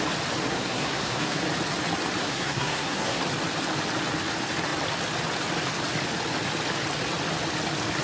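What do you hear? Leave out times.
Small mountain brook spilling in a thin sheet over a stone ledge and splashing into a shallow pool, a steady, unbroken babbling of running water.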